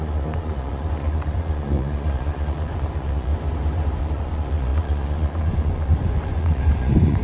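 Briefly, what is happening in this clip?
A large farm machine's engine idling with a steady low rumble.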